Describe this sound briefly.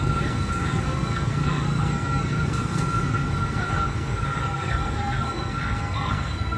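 Railway level-crossing warning alarm sounding a steady two-note tone.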